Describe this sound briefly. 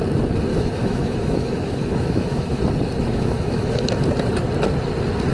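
Wind buffeting a bicycle-mounted camera's microphone, with road-bike tyres rolling on asphalt.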